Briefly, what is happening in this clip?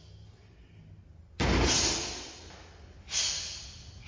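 A martial artist's sharp, hissing exhalations, one with each strike of a form, about seven in all, each cut off and fading quickly.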